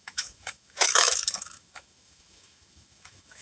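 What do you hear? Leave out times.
Small clicks and scrapes of a First Gear diecast rear-loader garbage truck model being worked by hand at its rear hopper.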